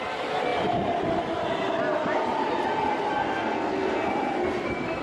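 Red Keikyu electric commuter train arriving at the platform and slowing as its cars pass close by: a steady rumble of wheels on rails with a steady electric motor whine riding over it, a little louder near the end.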